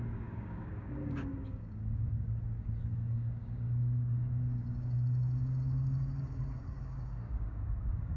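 Camaro V6 with a Magnaflow axle-back race-series exhaust heard at a distance: its note falls away after the pass, then holds a steady low drone. A bird chirps in a quick, even run around the middle.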